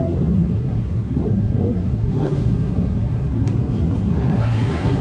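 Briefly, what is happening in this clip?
A group of motorcycles idling in a low, steady rumble.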